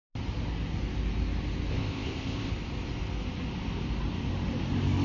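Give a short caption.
Volvo B11R double-decker coach's 11-litre six-cylinder diesel engine pulling away, a low engine rumble that grows steadily louder as the coach moves off.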